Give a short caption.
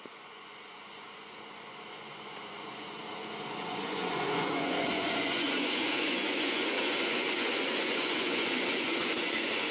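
Freight train approaching and passing close.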